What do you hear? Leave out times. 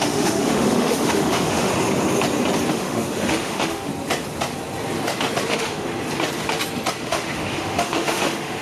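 Passenger train rolling over a level crossing with a steady rumble of running noise.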